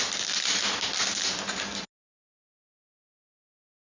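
Nylon backpack fabric rustling with rapid ticking as the REI Ruckpack 40's stow-away strap cover is zipped around the pack. It stops abruptly about two seconds in, giving way to dead silence.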